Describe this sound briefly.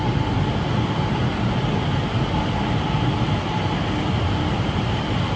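Skytrain people mover running along its elevated guideway: a steady rumble with a faint steady whine, over a general hall din.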